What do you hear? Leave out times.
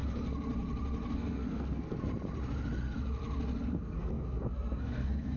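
Harley-Davidson Pan America 1250's V-twin engine running as the motorcycle pulls away and rides off.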